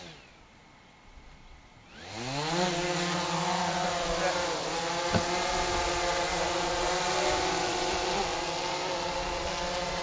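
Small quadcopter drone's electric motors and propellers spinning up about two seconds in, rising quickly in pitch as it lifts off, then a steady buzzing whine as it hovers and flies away.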